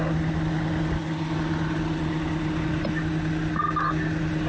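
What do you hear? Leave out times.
Parked fire apparatus diesel engine idling with a steady low drone, while stretches of indistinct radio voices come and go over it.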